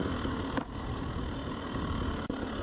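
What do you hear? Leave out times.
KTM 300 two-stroke enduro bike engine running under way on a trail, the throttle blipped open and shut.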